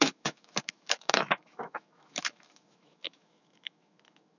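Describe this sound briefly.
Paper pages of a hardcover book being turned and handled.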